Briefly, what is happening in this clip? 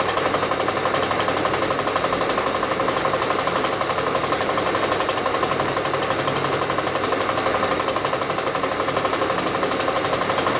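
Film projector running: a steady, rapid mechanical clatter with a constant motor hum beneath it.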